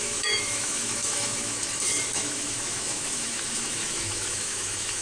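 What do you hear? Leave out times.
Cabbage vadai deep-frying in hot oil in a kadai: a steady sizzle.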